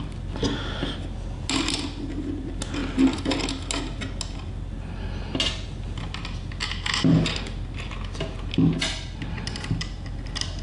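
Small metal bolts and wing nuts clicking and clinking against a sheet-metal screen-mounting bracket as they are fitted by hand, with scattered handling knocks, two of them louder about two-thirds of the way through.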